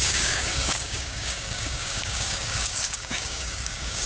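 Night insects chirring steadily, with rustling and a few sharp clicks from handling a fishing line among waterweed, one about half a second in and others about two and a half seconds in.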